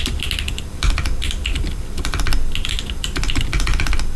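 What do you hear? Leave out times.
Fast, continuous typing on a Roxy 65XT FE custom mechanical keyboard with SP-Star Vanilla switches, Domikey Hush keycaps, an FR4 leaf-spring plate and a stacked acrylic case.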